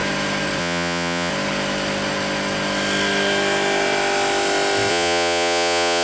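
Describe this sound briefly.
HLSQ-450 automatic bridge saw running its circular blade through a stone slab: a steady machine whine made of several held tones.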